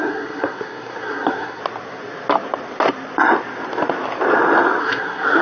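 Metal clinks and knocks from a rear brake caliper bracket being handled and fitted back into place by hand, with a cluster of sharp knocks near the middle and rustling handling noise in the later part.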